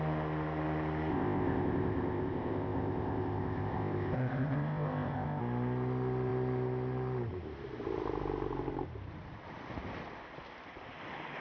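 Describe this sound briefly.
Mercury 25 jet outboard driving a tunnel-hull jet boat upstream, its engine pitch rising and dipping with the throttle.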